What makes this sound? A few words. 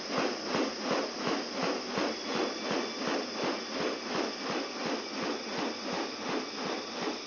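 bird wings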